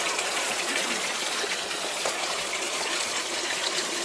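Water trickling and running steadily.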